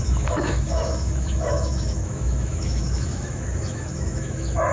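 Insects chirring steadily at a high pitch, over a low rumble.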